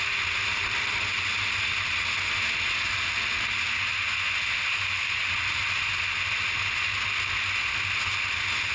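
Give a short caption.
Steady rush of wind over the microphone at freeway speed, with a Kawasaki ZX-6R's inline-four engine running under it.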